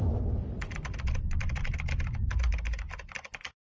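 Rapid keyboard-typing clicks, a dense irregular run starting about a second in and stopping abruptly shortly before the end, over the low rumble of a boom fading away.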